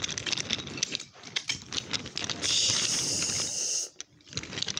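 Toy train cars rolling on wooden track, clattering and clicking over the joints, with a steady hiss for over a second partway through.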